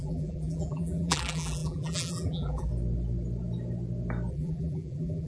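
Steady low electrical hum, with two short scratchy swishes of a paintbrush working acrylic paint a second or two in and a small click later on.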